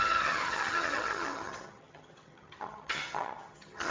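Food processor grinding spinach with water: the motor whine holds steady, then winds down in pitch over about two seconds. A few knocks follow, and the motor starts up again near the end.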